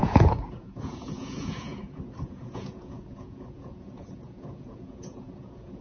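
A hand knocking and rubbing against the recording device, a few sharp clicks in the first half-second, followed by a soft rustle and then a couple of faint taps in near quiet.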